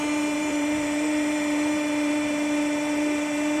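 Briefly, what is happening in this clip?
Roller machine running: a steady hum that pulses in a regular beat at times.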